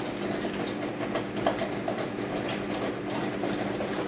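Small screwdriver unscrewing the horn screw on a Hitec HS-805BB servo, making scattered irregular clicks over a steady low mechanical hum.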